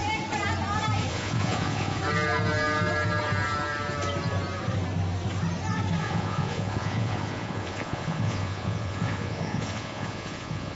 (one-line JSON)
{"title": "Rishikesh, India, North Indian Wedding", "date": "2010-12-19 18:17:00", "description": "day time, lot of fun", "latitude": "30.12", "longitude": "78.32", "altitude": "360", "timezone": "Asia/Kolkata"}